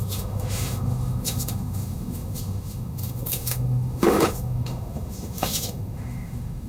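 Scissors snipping through thin cardboard, a handful of separate cuts and paper rustles, the loudest about four and a half seconds in, over a steady low hum.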